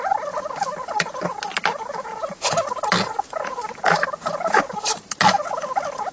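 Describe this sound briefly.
Workbench handling noise.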